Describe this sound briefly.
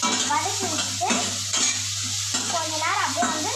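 Onions, green chillies and tomato sizzling in hot oil in a stainless steel kadai, with a steel spatula stirring and scraping against the pan in a run of quick clicks and scrapes.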